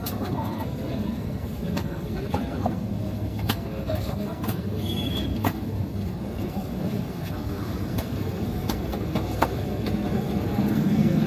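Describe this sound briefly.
Outdoor background din: a steady low, engine-like rumble under indistinct background voices, with a few sharp clicks scattered through it.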